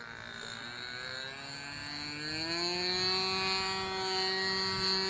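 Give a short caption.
OS 55AX two-stroke glow engine on a U Can Do 46 RC aerobatic plane flying overhead.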